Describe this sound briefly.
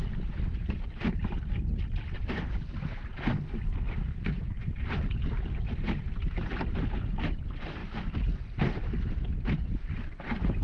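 Wind rumbling on the microphone of a small sailing dinghy under way in choppy water, with irregular slaps and splashes of waves against the hull.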